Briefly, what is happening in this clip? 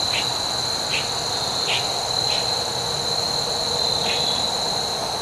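Steady chorus of insects trilling at two high pitches.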